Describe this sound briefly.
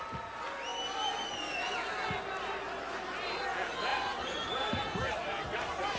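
Arena crowd shouting and calling out around a wrestling ring, with a few dull thuds of bodies on the ring mat.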